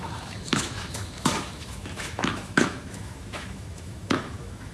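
Tennis ball being rallied with racquets on a hard court: about six short, sharp hits of ball on racquet strings and on the court surface, irregularly spaced.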